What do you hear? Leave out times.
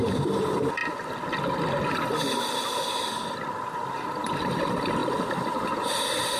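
Scuba regulator breathing underwater.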